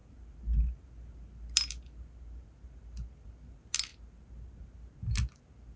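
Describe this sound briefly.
Four light, sharp clinks of metal tweezers picking flower-shaped sealing wax beads out of a cut-glass bowl, with a soft thump shortly before the first.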